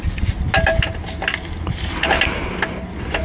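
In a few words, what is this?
metal parts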